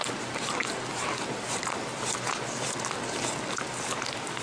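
Hairless munchkin cat licking a glass screen: irregular wet clicks and smacks of its tongue and mouth on the glass, a few each second.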